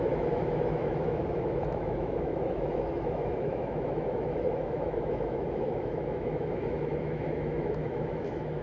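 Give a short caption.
MRT Blue Line metro car running between stations, heard from inside the carriage: a steady rumble with a low hum.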